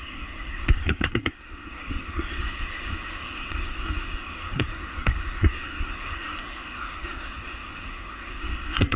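Bicycle and its mounted camera knocking and rattling as it rolls over bumps in the street: a quick run of about five sharp knocks half a second in, three single ones around the middle, and a loud double knock near the end, over steady street noise.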